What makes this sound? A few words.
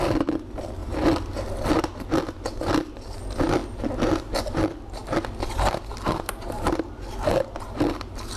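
ice chewing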